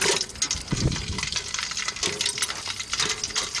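Steel foothold trap on a chain clinking against the side of a stainless stockpot as it is turned in melted wax, with the liquid sloshing and a heavier knock about a second in. A wood fire crackles under the pot.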